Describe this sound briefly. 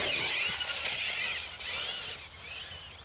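Electric Losi 8ight 1/8-scale RC buggy with a Tenshock brushless motor, a high whine from the motor and gearing that rises and falls in pitch with the throttle.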